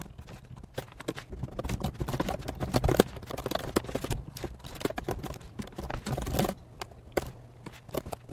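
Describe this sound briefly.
Computer keyboard typing.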